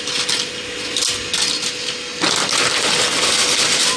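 Crinkle-cut potato chips being spread by hand in a glass baking dish: dry crackling and light clicks as the chips knock against each other and the glass, thickest for about a second near the middle.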